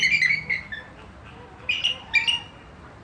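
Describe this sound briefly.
Bald eagle calls: rapid strings of high, piping chitter notes in four short bouts.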